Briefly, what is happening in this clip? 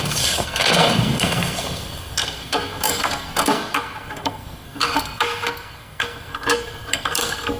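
Hand socket ratchet clicking in short runs as the front brake caliper bolts are tightened.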